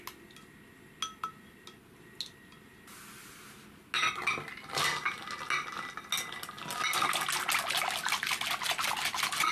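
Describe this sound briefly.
Metal wire whisk beating fresh cream by hand in a glass bowl.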